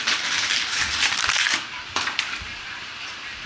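Foil trading-card pack crinkling as it is torn and worked open, the cards pulled out; loudest about halfway through, then a single click.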